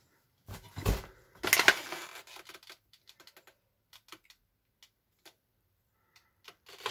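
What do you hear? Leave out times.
Irregular footsteps crunching and scraping on a gritty, debris-strewn floor, with sharp knocks.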